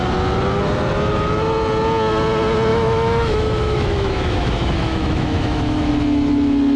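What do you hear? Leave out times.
BMW S1000RR's inline-four engine at racing speed, heard from on board. The revs fall in two long dips and climb back up.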